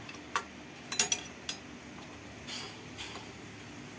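A few light metallic clicks and taps of a hand tool working the cap on a motorcycle engine's flywheel side cover, loosening it so the flywheel can be turned for timing. The loudest cluster comes about a second in.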